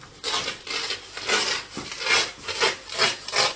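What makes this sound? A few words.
rubbing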